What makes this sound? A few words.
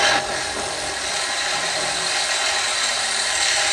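power tool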